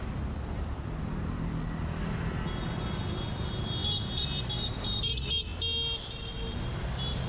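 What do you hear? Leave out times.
Busy city street traffic heard from a moving vehicle: a steady low rumble of engines and tyres.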